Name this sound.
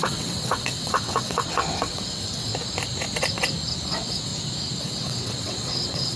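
knife chopping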